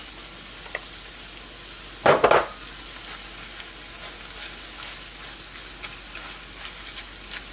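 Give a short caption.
Spatula stirring and tossing noodles and vegetables in a nonstick frying pan over a faint, steady sizzle, with scattered sharp knocks of the spatula against the pan.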